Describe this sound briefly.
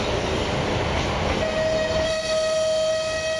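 ČD InterPanter electric train running through the station, with a steady rumble of wheels on rails that grows louder as it passes.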